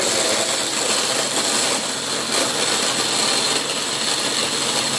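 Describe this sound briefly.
Electric countertop blender motor running steadily at full speed, grinding chillies, shallots, garlic, candlenuts and turmeric with a little water into a wet spice paste.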